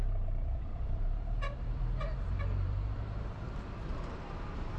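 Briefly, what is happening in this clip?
Steady city traffic rumble.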